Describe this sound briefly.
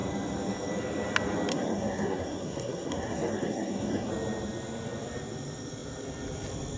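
Jet engines of a twin-engine airliner climbing overhead, a steady rushing rumble that slowly fades as it moves away.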